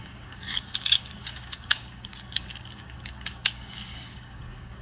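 Beyblade Micros spinning tops battling in a small plastic stadium: scattered light clicks as the tops knock against each other and the stadium walls, over a faint steady hum.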